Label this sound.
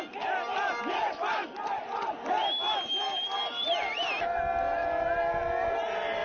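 crowd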